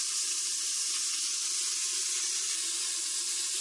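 Chopped onions sizzling in hot ghee in an aluminium pressure cooker, the moment they go into the fat: a loud, steady frying hiss.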